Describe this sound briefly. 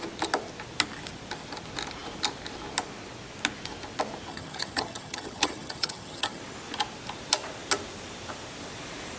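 Small irregular metallic clicks and ticks of a screwdriver working the terminal screws of a mill motor's forward/reverse switch, with wire lugs clinking as the incoming power leads are disconnected.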